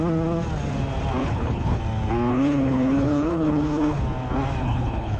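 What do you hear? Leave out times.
Tomos automatic moped's 50 cc two-stroke engine, heard from on board, revving hard in repeated runs, its pitch climbing and dropping as the throttle is worked.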